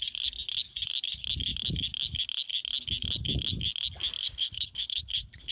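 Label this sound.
frog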